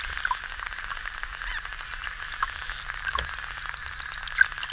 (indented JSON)
{
  "title": "Jūrmala, Latvia, Lielupe underwater",
  "date": "2020-07-23 10:15:00",
  "description": "hydrophome in river Lielupe",
  "latitude": "56.97",
  "longitude": "23.80",
  "timezone": "Europe/Riga"
}